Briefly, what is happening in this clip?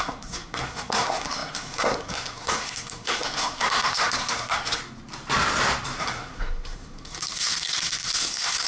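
Upper Deck hockey card pack wrappers being torn open and crinkled by hand, in irregular bursts of crackling with short pauses between them, along with the cards being handled.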